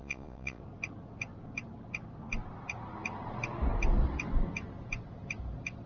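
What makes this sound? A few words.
turn signal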